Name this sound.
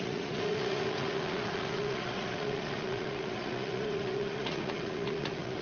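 skid steer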